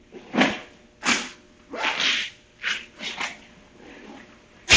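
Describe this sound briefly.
Close rustling and handling of a nylon hi-viz shell jacket as it is put on.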